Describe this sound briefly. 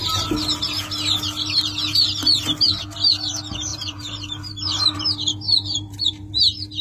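A brood of young chicks peeping non-stop, many short high cheeps overlapping, over a steady low hum.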